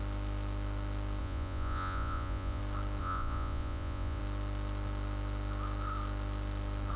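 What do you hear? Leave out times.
Steady hiss with a low electrical hum from the recording microphone, with a few very faint soft sounds; no speech.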